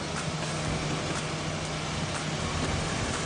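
Mitsubishi Xpander's 1.5-litre four-cylinder engine running with a steady low hum as the MPV pulls away gently under a heavy load: seven people aboard and a second car on tow.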